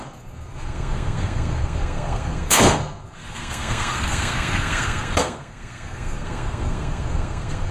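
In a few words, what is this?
rifle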